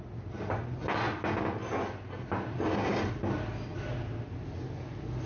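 A disassembled car air-conditioning compressor and its parts being handled on a workbench. There are a few sharp knocks about half a second in, a stretch of rubbing and scraping around three seconds, and another knock near the end.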